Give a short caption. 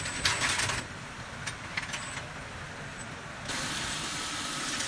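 Small amber glass bottles clinking and rattling against each other in bursts as a rotary feeding turntable and a bottle washing machine move them, over a steady machine hum.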